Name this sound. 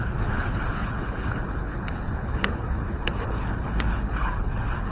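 ambient noise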